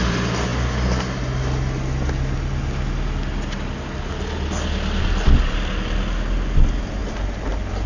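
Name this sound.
car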